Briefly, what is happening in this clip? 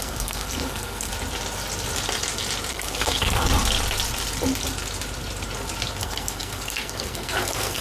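Mozzarella-stuffed potato-dough pastries shallow-frying in vegetable oil in two pans: a steady crackling sizzle full of fine pops.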